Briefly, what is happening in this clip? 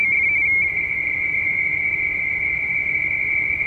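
RTTY (radioteletype) data signal received on the 17 m band through an Icom IC-7600 transceiver.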